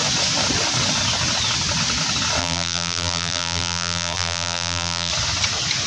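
Steady outdoor background hiss with a few faint, short, high chirps, and a sharp click about four seconds in.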